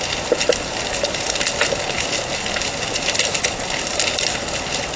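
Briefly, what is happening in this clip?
Underwater crackle of a rocky sea bed, heard through a camera's housing: a steady hiss dotted with many sharp, irregular clicks, a few of them louder.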